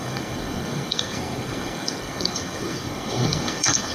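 A few faint clicks of a metal fork against a ceramic plate while food is served. The sharpest click comes near the end.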